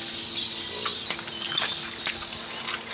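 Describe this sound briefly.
Birds chirping in the background, with small clicks and crackles from crisp fuchka shells being handled and filled.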